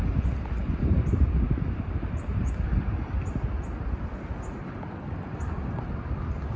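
Short, high chirps of a small bird, repeating roughly once a second over a steady low outdoor rumble.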